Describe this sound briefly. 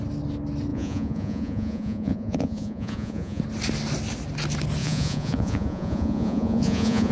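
A steady engine hum.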